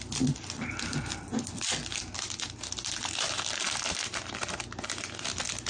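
Foil wrapper of a Pokémon Shining Fates booster pack crinkling as it is handled and torn open: irregular crackling, loudest a little past the middle.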